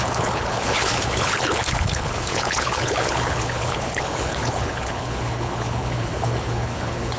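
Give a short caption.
Shallow stream water running and trickling, with frequent small splashes and drips.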